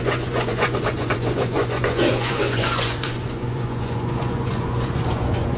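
Tip of a squeeze glue bottle scratching and rubbing along a paper card as glue is run onto its back, in quick dense strokes for about three seconds, then quieter paper handling.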